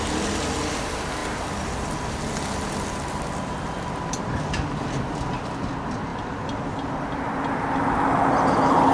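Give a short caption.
Freight train of covered hopper cars rolling through a railroad crossing, wheels clacking over the rails, under the crossing's steady ringing bell.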